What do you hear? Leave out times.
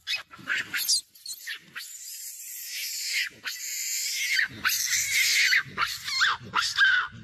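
Long-tailed macaques screaming, high-pitched and wavering.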